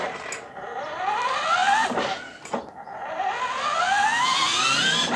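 A children's electric ride-on car's motors and gearboxes whining, rising in pitch as the car speeds up and then cutting off with a click, twice.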